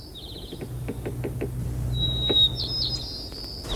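Small birds chirping and trilling in the background, with a few faint clicks in the first half and a low hum through the middle.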